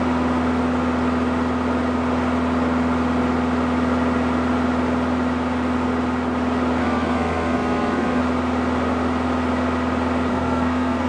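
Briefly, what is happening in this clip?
Engine and propeller of a Morane-Saulnier MS.880B Rallye light aircraft heard from inside the cockpit, a steady drone with a strong low hum, running at climb power just after takeoff.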